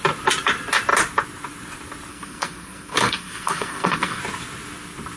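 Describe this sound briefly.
Small screws and a screwdriver clicking against the plastic bottom case of a TRS-80 Model 200 laptop as screws are driven in: about a dozen sharp, scattered clicks and taps.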